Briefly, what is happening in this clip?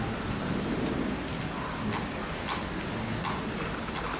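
Laptop keys being tapped.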